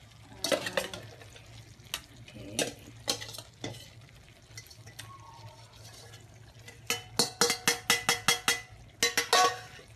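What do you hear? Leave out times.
Spatula stirring fish steaks in thick masala gravy in a non-stick kadai: irregular scrapes and sharp knocks of the spatula against the pan.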